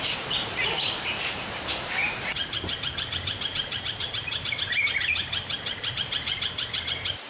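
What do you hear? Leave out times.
Forest ambience of birds chirping and calling, with a few sharp clicks.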